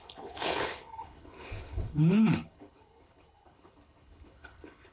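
A man eating with his mouth full of egg-stuffed intestine (tambusu). Half a second to a second in there is a hissing breath, and about two seconds in a short hummed "mmm" that rises and falls, made with lips closed while chewing.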